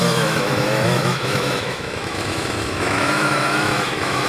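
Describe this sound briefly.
Small petrol engine of a handheld yard power tool running hard at high throttle.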